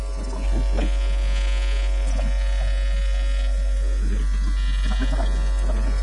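Steady low electrical mains hum, which steps up in loudness about half a second in and then holds level.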